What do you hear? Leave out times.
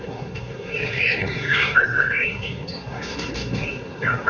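Caged songbirds calling in repeated bursts of varied chirps, whistles and sharp clicks, including two short, clear whistled notes.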